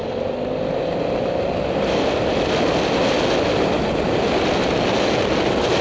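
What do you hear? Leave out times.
BMW F800GS parallel-twin motorcycle engine idling quietly.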